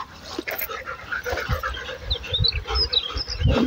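German Shepherd dogs panting in irregular breathy puffs while locked in a mating tie, the loudest puff near the end. Small birds chirp faintly in the background.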